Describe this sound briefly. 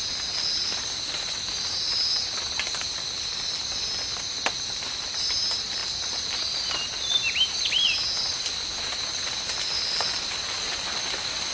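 Forest insects droning steadily at a high pitch.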